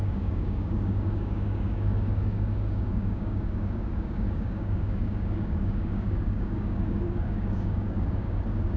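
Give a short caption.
Steady low rumble of a car on the move, road and engine noise heard inside the cabin.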